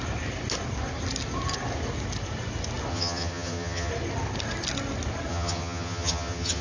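Links of a plastic chain bracelet clicking and tapping against each other as they are handled and fitted together: scattered light clicks, the sharpest about half a second in and near the end.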